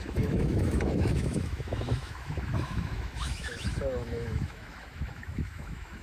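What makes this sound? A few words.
wind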